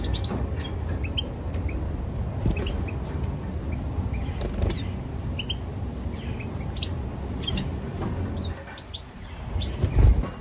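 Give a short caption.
Caged European goldfinches giving scattered short, high chirping calls and twitters.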